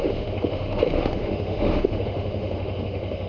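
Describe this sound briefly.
Suzuki V-Strom 650's V-twin engine running steadily as the motorcycle is ridden over a dirt trail.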